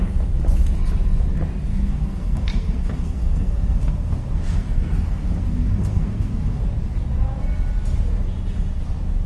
Triq It-Dejqa, Victoria, Malta - afternoon street ambience
Gozo island, Victoria, Triq It-Dejqa, afternoon ambience in a small street
(SD702 DPA4060)